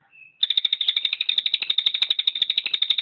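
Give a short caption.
Cililin songbird singing.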